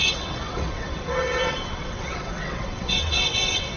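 Vehicle horns honking in street traffic below: a short high toot just after the start, a lower honk in the middle, and a quick run of toots near the end.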